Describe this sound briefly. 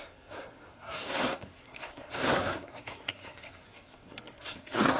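A person slurping instant noodles in soup from a bowl.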